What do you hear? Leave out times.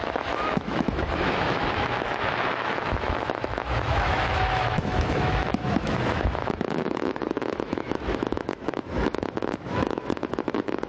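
Fireworks display.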